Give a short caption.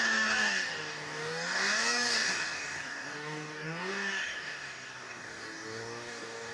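Polaris 800 two-stroke snowmobile engine revving up and down as the sled pushes through deep powder. The revs climb and fall several times.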